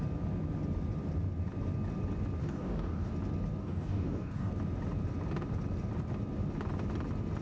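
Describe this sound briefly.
Airbus A320-214's CFM56 engines running steadily, heard inside the passenger cabin while the airliner is on the ground before takeoff: a deep, even rumble with a faint steady whine.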